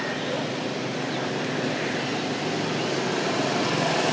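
An engine running steadily in the background, growing louder toward the end. There is a short high chirp right at the start.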